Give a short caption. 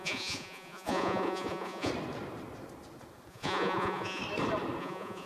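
Tennis ball bounced on an indoor court several times before a serve.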